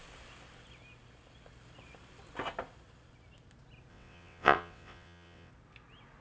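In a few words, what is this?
cookware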